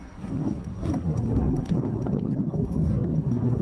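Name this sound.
horse hooves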